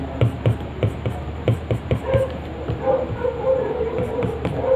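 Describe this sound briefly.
Stylus tip tapping and stroking on an iPad Pro's glass screen: a quick, uneven run of light clicks and soft scratches.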